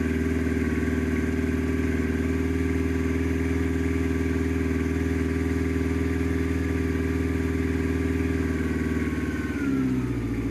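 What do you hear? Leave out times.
1985 Honda Nighthawk motorcycle engine cold-started on choke.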